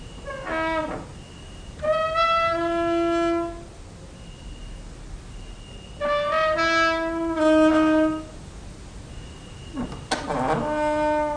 Mladinska, Maribor, Slovenia - late night creaky lullaby for cricket/9
cricket outside, exercising creaking with wooden doors inside